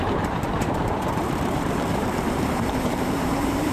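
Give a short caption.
Ride-on scale live-steam 2-6-0 locomotive working upgrade: a steady rush of running noise from its exhaust and wheels on the rails, with scattered sharp clicks.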